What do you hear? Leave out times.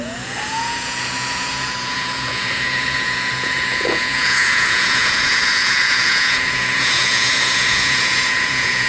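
A few light clicks.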